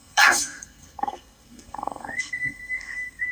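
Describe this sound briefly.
Young puppies yipping.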